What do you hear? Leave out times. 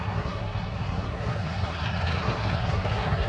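Victorian Railways Y class diesel locomotive approaching under power, a steady low engine drone that grows gradually louder as it nears.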